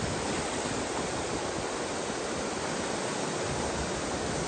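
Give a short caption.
Fast mountain river rushing steadily over rapids, a continuous whitewater noise.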